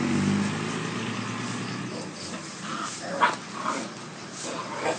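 Puppy giving several short, high yips in the second half, over a low rumble near the start.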